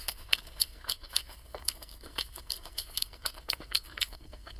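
Close-miked chewing of a large sausage: a quick, irregular run of wet smacks and clicks from the mouth, several a second.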